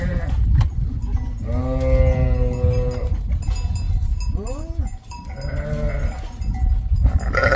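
Sheep and goats bleating in a pen: one long bleat about two seconds in, then shorter ones, with a louder bleat at the end, over a steady low rumble.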